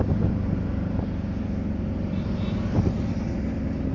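Auto-rickshaw engine running steadily on the move, with road noise, and a single short knock about three seconds in.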